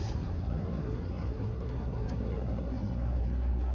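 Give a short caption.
Onboard running sound of a 2018 Mitsubishi Fuso Aerostar city bus (2PG-MP38FK) under way: a steady low engine and road rumble.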